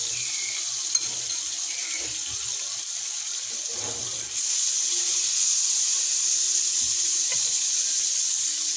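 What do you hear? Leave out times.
Butter melting and sizzling in a hot nonstick pan: a steady frying hiss.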